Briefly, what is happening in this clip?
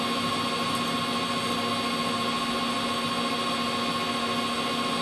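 Metal lathe running steadily while a parting tool is fed in by hand: an even hum with a faint high whine over hiss.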